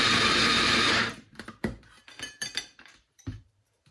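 Electric mini food chopper running steadily as it chops a small load of vegetables, its motor cutting off about a second in. Light clicks and knocks follow as the plastic motor top is lifted off the bowl.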